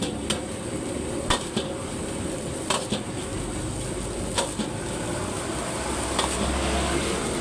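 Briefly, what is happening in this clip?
Fried rice sizzling in a wok as it is stir-fried.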